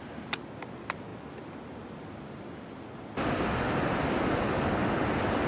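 Ocean surf and wind on the microphone: a faint steady hiss with three short sharp clicks about half a second in, then a sudden switch a little past halfway to a much louder, even rush of surf and wind.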